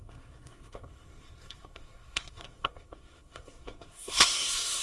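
Cap of a Motive Products Power Bleeder pressure brake bleeder being slowly unscrewed: a few faint clicks from the cap, then about four seconds in, a steady hiss as the pressurised air escapes from the tank.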